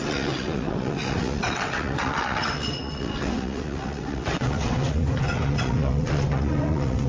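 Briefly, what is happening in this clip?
Kebab-restaurant background noise.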